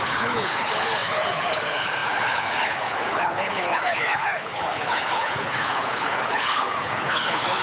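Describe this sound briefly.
Volleyball being played in a gym: a steady din of many indistinct voices from players and onlookers, with sharp slaps of the ball on serves and passes and short high squeaks of sneakers on the court.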